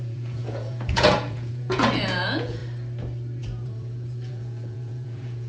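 A steady low hum throughout, with a single sharp knock about a second in.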